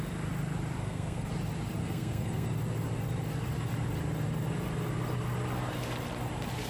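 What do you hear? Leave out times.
A motor engine drones steadily, its pitch shifting a few times.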